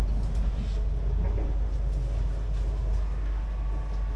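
Bangkok Airport Rail Link train running, heard from inside the carriage as a loud, steady low rumble.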